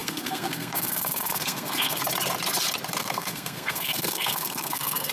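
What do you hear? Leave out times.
Scrubbing on a scooter's body and wheel area while it is washed by hand: irregular short scratchy strokes and small clicks and knocks.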